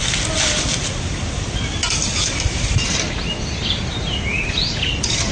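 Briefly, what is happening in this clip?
Steel cooking utensils clinking against stainless-steel bowls and pots, a few sharp separate clinks.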